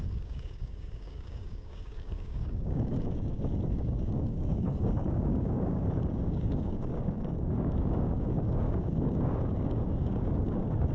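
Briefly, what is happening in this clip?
Wind rushing over the microphone and tyres crunching on wet gravel as a Trek Checkpoint SL5 gravel bike rides along a logging road.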